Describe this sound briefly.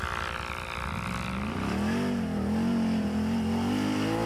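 ATV engines running: a steady low engine hum throughout.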